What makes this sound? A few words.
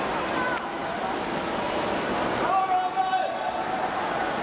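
swimmers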